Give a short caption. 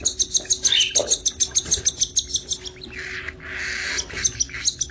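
Young lutino cockatiel giving rapid, repeated begging chirps while being hand-fed through a syringe tube, with a couple of brief pauses.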